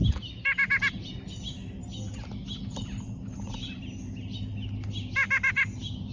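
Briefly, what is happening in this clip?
Wild birds chirping and singing over a steady low hum.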